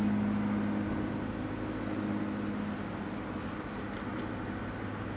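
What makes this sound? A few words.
electrical hum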